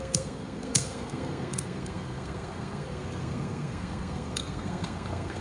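A few light, sharp clicks of metal parts and tools being handled over a faint background, the loudest about half a second in.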